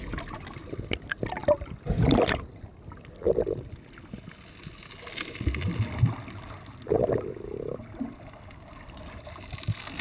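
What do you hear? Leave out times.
Water sloshing and gurgling close to the microphone, with irregular swells and scattered sharp knocks and splashes.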